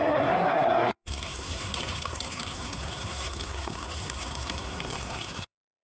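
A rising whine in the first second, cut off abruptly. Then a steady rush of water ballast draining out of a tractor tire, ending suddenly near the end.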